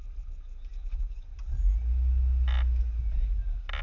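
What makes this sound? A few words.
car engine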